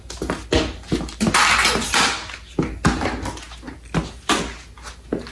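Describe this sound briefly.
Small plastic toys clattering and knocking as a child rummages through a bucket and drops pieces into place.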